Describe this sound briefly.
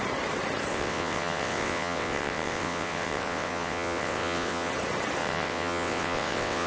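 Water of the Petitcodiac River tidal bore rushing and churning, a steady wash of noise that grows gradually louder as the bore comes in.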